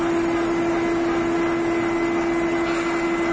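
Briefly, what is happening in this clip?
D51Y-1000 ring rolling machine running as it rolls a ring.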